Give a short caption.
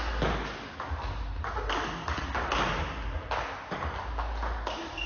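Table tennis balls being struck by bats and bouncing on the table one after another, a continuous string of sharp pings and clicks as in a fast practice drill.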